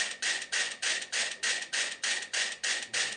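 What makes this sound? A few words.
metronome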